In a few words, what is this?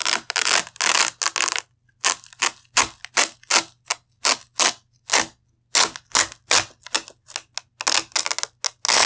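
velcro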